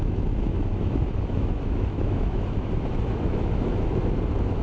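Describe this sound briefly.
Motorcycle riding along at speed: steady engine and road noise under heavy wind rush on the bike-mounted camera's microphone.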